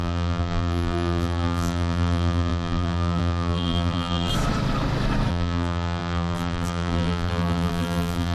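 Yamaha R15's single-cylinder engine running steadily while the motorcycle rides over a rough gravel track, its pitch shifting a little with the throttle. Two short high beeps sound about three and a half seconds in.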